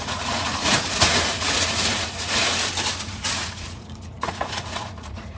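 Paper packaging crinkling and rustling as a box is rummaged through, with a few light clicks. It dies away about three and a half seconds in.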